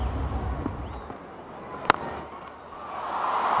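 A single sharp crack of a cricket bat striking the ball about halfway through, then stadium crowd noise swelling into a cheer near the end.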